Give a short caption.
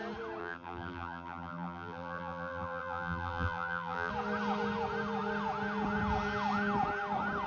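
Fire truck siren on an emergency response.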